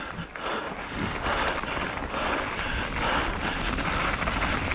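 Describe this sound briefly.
Mountain bike riding fast down a dirt singletrack: wind rushing over the camera microphone, with the tyres rolling over dirt and loose stones and the bike's chain and frame rattling in quick, irregular clicks.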